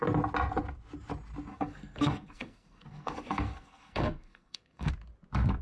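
Handling clatter and thunks as a plastic air intake chamber is fitted onto a scooter engine, then a cordless driver running a screw in near the end.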